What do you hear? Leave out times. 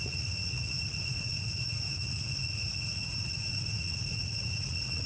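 Steady, high-pitched insect drone holding one shrill pitch, over a low rumble.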